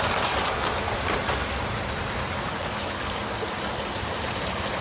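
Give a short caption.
A mortar hoe scraping and churning wet concrete mix in a plastic tub: a gritty, crackling scrape with many small clicks.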